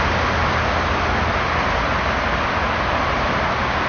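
Diesel locomotive running light and moving away, its engine and running gear a steady rumble that slowly eases off.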